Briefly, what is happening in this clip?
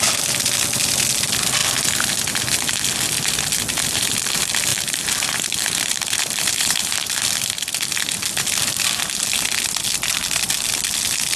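Water jetting steadily from a broken sprinkler head: a constant high hiss with a fine crackle of spray and droplets falling on wet concrete.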